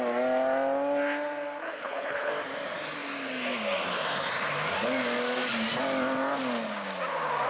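Rally car engines at full throttle. First one car revs hard with its pitch climbing slightly. Then, after a cut about one and a half seconds in, a BMW E30 rally car passes close by: its revs drop, climb again, hold, and fall away near the end, with tyre noise throughout.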